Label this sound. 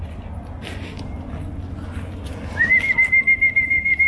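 whistling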